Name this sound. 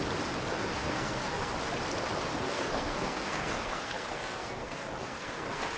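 sea waves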